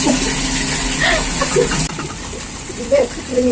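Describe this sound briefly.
A large whole fish frying in hot oil in a wok: a steady sizzling hiss of spattering oil, partly covered by a glass pan lid. The sizzle changes level abruptly a few times, and faint voices murmur over it.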